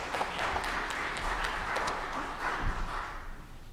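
Scattered applause from a small congregation, faint and dying away near the end.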